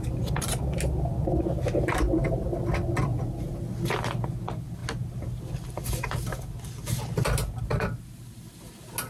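Scattered light clicks and taps of a rolling garment rack's connector blocks and metal tubes being handled and fitted together, with the loudest knock about seven seconds in.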